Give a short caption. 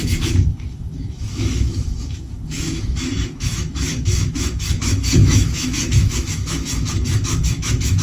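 A strip of abrasive cloth pulled back and forth around a 1/2-inch copper pipe in rapid rubbing strokes, shoeshine-style, cleaning the copper bright before soldering.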